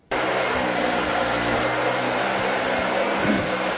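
Upright vacuum cleaner running: a steady motor whir with a constant hum, switching on abruptly about a third of a second in after a moment of near silence.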